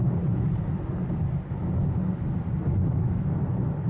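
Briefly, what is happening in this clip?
Steady low rumble of a car's tyres and engine heard from inside the cabin while driving at freeway speed on a wet road.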